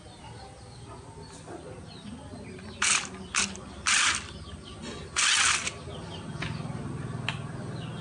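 Mecanum-wheeled toy RC stunt car driving on a woven plastic mat: four short hissing scrapes between about three and six seconds in, then a steady low hum of its electric motors.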